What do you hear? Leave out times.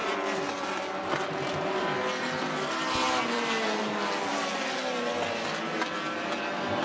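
A pack of oval-track stock cars racing, several engines overlapping and rising and falling in pitch as the cars accelerate and lift around the track.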